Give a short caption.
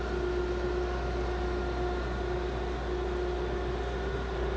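A large car ferry's engines running with a steady low drone and a humming tone, unchanged throughout, as the ship manoeuvres into its berth.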